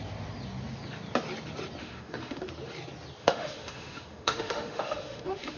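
Metal slotted spatula stirring and scraping a thick, bubbling sauce in a steel wok, with three sharp clinks of metal on metal spread through the middle and smaller scrapes between them.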